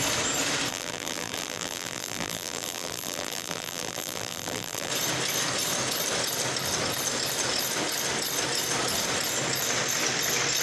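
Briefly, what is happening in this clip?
Automatic barbed wire making machine running steadily at speed, a dense, rapid mechanical clatter.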